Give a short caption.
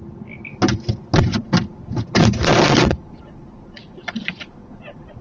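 A barn owl leaving its wooden nest box: a quick run of knocks and scrabbling from its talons and wings on the wood.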